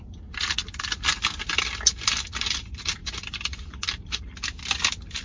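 A mouth chewing a peanut-butter protein bar with cookie pieces close to the microphone: irregular soft clicks and crunches, over a low steady hum.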